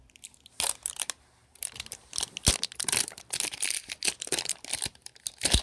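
Crinkly plastic wrapper being peeled and torn off an L.O.L. Surprise toy ball by hand, in a run of irregular crackles and rustles, with two sharper clicks about three seconds apart.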